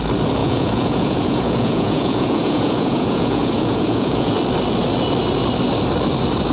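Loud street band playing for a dancing crowd: large drums and a horn-loudspeaker sound system blur into one steady, dense din with no clear beats or pauses.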